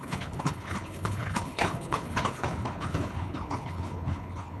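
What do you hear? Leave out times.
Hooves of a horse pulling a carriage clip-clopping on stone paving.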